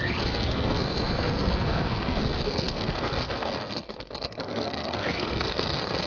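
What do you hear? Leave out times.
Tamiya Stadium Blitzer RC truck's electric motor and drivetrain running, with tyre and ground noise picked up on board.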